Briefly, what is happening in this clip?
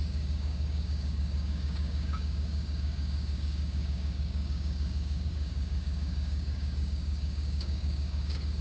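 Engine running steadily: a low, even rumble that holds at one pitch.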